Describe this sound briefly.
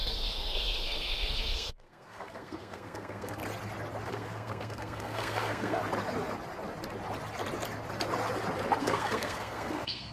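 Woodland nature ambience.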